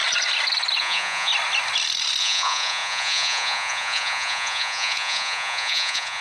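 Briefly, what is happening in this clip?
Outdoor background ambience: a steady hiss with short, high-pitched chirps in quick little runs and a few sharp clicks.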